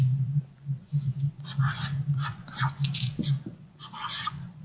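Dry-erase marker writing on a small whiteboard: faint, short scratchy strokes in little groups with pauses, a couple of sharper squeaks in the middle, over a low steady hum.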